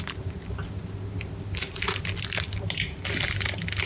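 Clear plastic food wrapper crinkling as it is handled, in two short bursts of crackling about two and three and a half seconds in.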